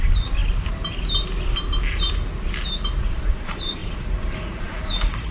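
Small birds chirping over and over, short high notes about two a second, with a single sharp click near the end.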